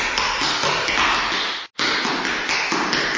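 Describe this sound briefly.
Dense, rapid clicking and tapping: many small, sharp clacks overlapping.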